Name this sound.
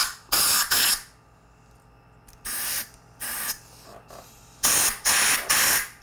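air blow gun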